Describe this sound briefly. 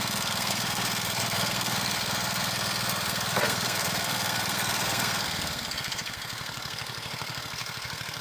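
Kohler K-241A 10 hp single-cylinder engine of a Cub Cadet 107 garden tractor running under load while plowing snow.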